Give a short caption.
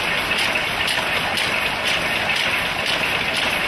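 Schiffli embroidery machine running.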